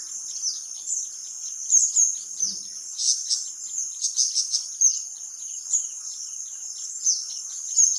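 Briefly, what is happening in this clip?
Nature ambience from birds and insects.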